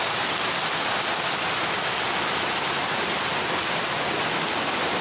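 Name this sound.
rain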